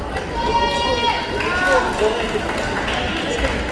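Indistinct voices of people talking in a large sports hall.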